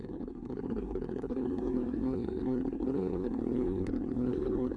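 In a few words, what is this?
motorcycle engine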